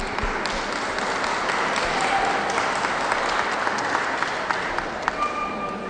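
Ringside audience applauding steadily. Near the end, short high-pitched calls, most likely a dog yelping, sound over the clapping.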